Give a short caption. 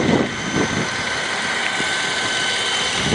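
Mercedes-Benz S450's 4.6-litre V8 idling under the open hood, a steady engine hum with constant high-pitched whines over it.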